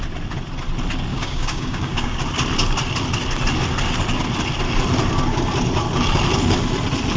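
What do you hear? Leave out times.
Burrell showman's steam traction engine moving slowly across a field: a low rumble with irregular clanking and ticking that grows gradually louder as it approaches.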